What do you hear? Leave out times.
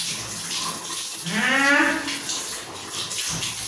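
A jet of water spraying hard onto a wet cat in a tiled shower.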